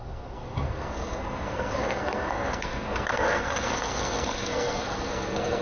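Skateboard wheels rolling on concrete, with one sharp, loud clatter about three seconds in as the rider falls to the pavement.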